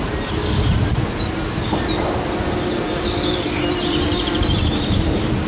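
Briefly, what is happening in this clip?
Countryside ambience.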